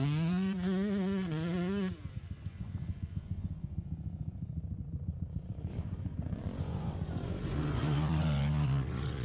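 Dirt bike engine revving hard close by, its pitch rising and falling for about two seconds, then dropping to a quieter, lower running. Near the end it revs up again.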